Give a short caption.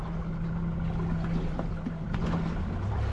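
A boat's motor running steadily.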